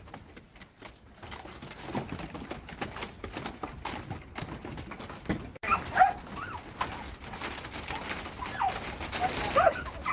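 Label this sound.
dog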